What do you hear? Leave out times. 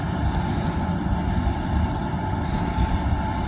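Tractor and Kuhn FBP 3135 combination baler-wrapper running in the field: a steady low rumble with a faint steady whine over it.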